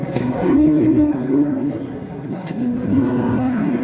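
Cattle mooing: two long calls, the first about half a second in, the second lower and held for about the last second and a half.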